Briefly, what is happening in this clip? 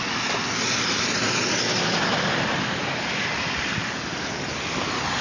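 Traffic on a wet street.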